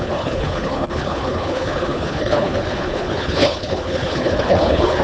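Komatsu PC500LC hydraulic excavator's diesel engine running steadily under load as it scoops a bucket of rocky soil and swings it up over a dump truck, with one sharp knock about three and a half seconds in.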